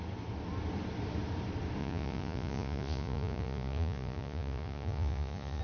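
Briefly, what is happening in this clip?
Cabin noise inside a Nova Bus LFS hybrid-electric city bus: a steady low rumble from the drivetrain and running gear.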